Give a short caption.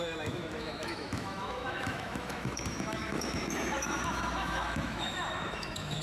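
A basketball bouncing on a hard court during a children's game.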